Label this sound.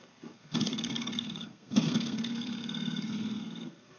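spring doorstop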